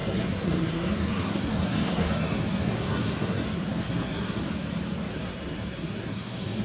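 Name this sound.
traffic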